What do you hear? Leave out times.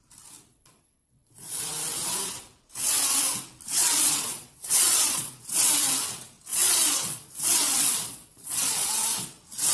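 Punchcard flatbed knitting machine carriage pushed back and forth along the needle bed, each pass a rasping swish as a row is knitted.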